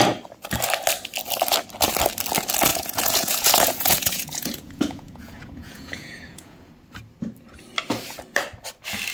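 Clear plastic shrink wrap on a small cardboard model-car box being slit with a knife and pulled off, crinkling and tearing for about five seconds. It is followed by a quieter pause and a few scattered clicks of handling near the end.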